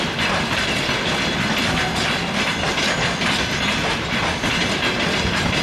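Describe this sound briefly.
Passenger train coaches rolling past steadily, their wheels clicking over the rail joints.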